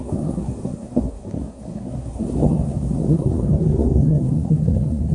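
Thunder rolling in a long, low rumble that dips briefly and then swells louder about two and a half seconds in, with light rain falling.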